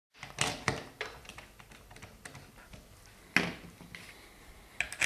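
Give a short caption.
Irregular small clicks and taps of a hex key turning the cylinder head screws and hands handling the metal and plastic parts of a Wabco air suspension compressor as it is put back together.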